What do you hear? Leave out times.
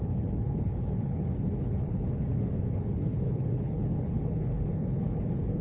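Steady engine and airflow drone inside the cabin of an Airbus A320 descending to land, heard from a window seat over the wing, with a faint steady whine above the low roar.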